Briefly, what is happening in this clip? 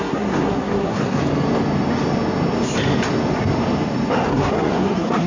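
Injection moulding machine running steadily through its cycle.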